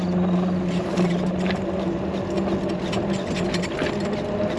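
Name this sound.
motor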